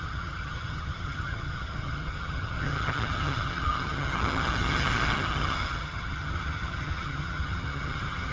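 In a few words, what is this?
ocean waves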